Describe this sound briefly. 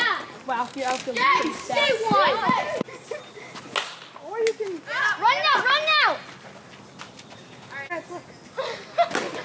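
Boys' voices shouting and calling out during a backyard wiffle ball game, coming and going in bursts, with a few sharp knocks in between.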